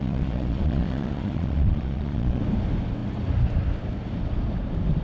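Wind buffeting the microphone, an uneven low rumble with small gusts, over a steady rushing wash of sea surf.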